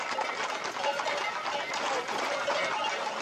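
Horses' hooves clattering on the road in a dense mix with a crowd's shouting voices, over a faint steady hum.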